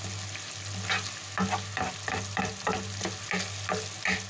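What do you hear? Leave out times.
Chopped chili sauce sizzling in oil in a frying pan while a wooden spatula stirs it. The spatula knocks against the pan in quick clusters of sharp taps over a steady sizzle.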